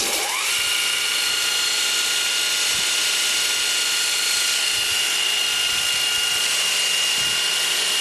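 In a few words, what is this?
belt sander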